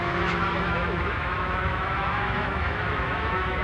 Castle Donington, UK - British Motorcycle Grand Prix 2003 ... 250 ...
British Motorcycle Grand Prix 2003 ... 250 qualifying ... one point stereo mic to mini-disk ... commentary ... time approx ...
Derby, UK, 12 July